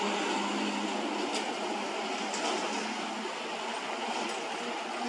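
A stream rushing steadily, with a few faint brief clicks, the last of them near the end.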